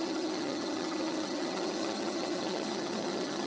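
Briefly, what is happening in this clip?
Metal lathe running steadily with a steady machine whine while a cutting tool turns down a round workpiece. Late on.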